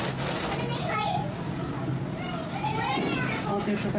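Children talking and playing, their voices heard in the background.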